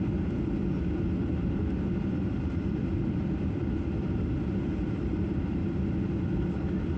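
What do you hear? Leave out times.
Jet airliner cabin noise.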